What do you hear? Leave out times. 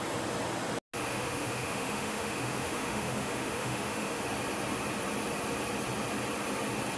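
Steady jet engine and airflow noise inside a Su-27 fighter's cockpit.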